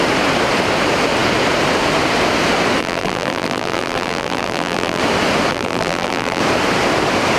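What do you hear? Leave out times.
Steady rush of water pouring over a river dam's spillway.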